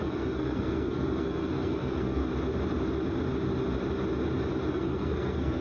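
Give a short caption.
Steady drone of a De Havilland Canada Dash 8 Q400's Pratt & Whitney PW150A turboprop engines and propellers at low taxi power, heard inside the passenger cabin: a hum of several steady low tones over a hiss.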